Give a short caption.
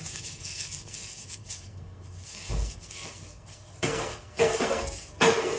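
Aluminium foil crinkling and crackling as gloved hands press and crimp it around the rim of a large stainless steel pot, in several separate bursts. Some bursts come with a knock on the pot that rings briefly.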